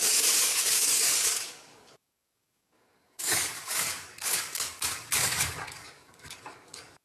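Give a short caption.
Crinkling aluminium foil being spread over a pot and pressed down around its rim.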